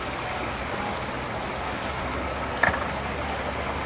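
Low, steady rumble of boat engines running. A single sharp knock sounds a little under three seconds in.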